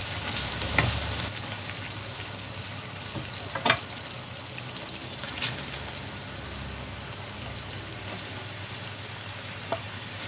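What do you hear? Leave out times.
Battered eggplant slices deep-frying in oil: a steady sizzle with sharp crackles and clicks now and then as a slotted spatula turns and lifts the slices in the pan.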